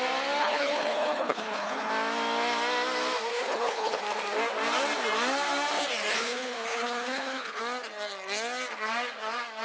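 Ford Escort Mk2 rally car's engine revving hard as it slides through a bend, its pitch climbing and dropping again and again with throttle and gear changes, faster in the second half. Tyres squeal as the car drifts around the middle.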